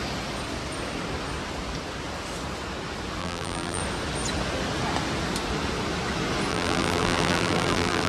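Steady rushing wind, buffeting the microphone with a low rumble, growing a little louder near the end.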